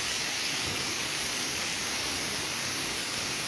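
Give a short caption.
Sri Lanka Railways B2B class steam locomotive No. 213 standing in steam, its safety valves blowing off from the top of the boiler: a loud, steady hiss that does not change, the sign of a boiler at full working pressure.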